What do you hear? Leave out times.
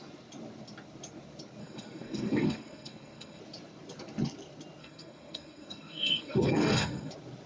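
Low steady cabin and street noise from a vehicle crawling in slow town traffic, broken by a few short louder noises.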